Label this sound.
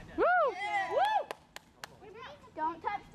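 children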